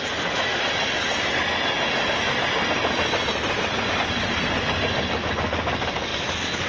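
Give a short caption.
Steel wheels of a long freight train's hopper, tank and box cars rolling past at speed: a loud, steady rumble and rattle with a fast clickety-clack over the rail joints.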